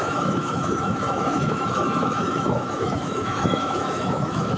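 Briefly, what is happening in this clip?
Engine and tyre noise of a vehicle driving along a concrete road, a steady low rumble with a thin high whine held throughout.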